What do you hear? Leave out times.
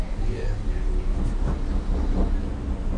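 Low, steady rumble inside a gondola cabin riding down its haul cable.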